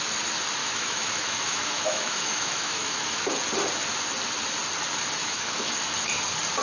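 Excess cooking water pooled in the middle of a kadhai of boiled cluster beans, bubbling and sizzling steadily as it boils off, with a few light knocks.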